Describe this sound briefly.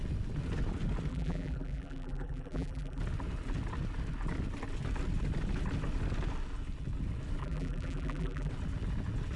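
Wind rushing over the action camera's microphone during a fast mountain-bike descent, mixed with the tyres rolling over a loose dirt trail and the bike rattling over the bumps.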